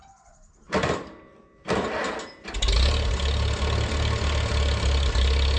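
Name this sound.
tractor engine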